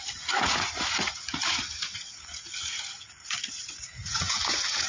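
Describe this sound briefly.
Dry twigs and branches crackling and snapping, with hooves scuffing in sandy ground, as two white zebu bulls lock horns and shove in dry brush; the crackles come irregularly.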